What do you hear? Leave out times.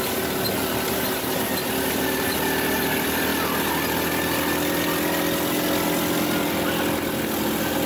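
Engine of a small vehicle towing a sled on a strap, running steadily under light load.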